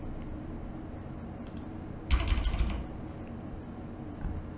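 A few scattered computer keyboard keystrokes, with the loudest short cluster about two and a half seconds in.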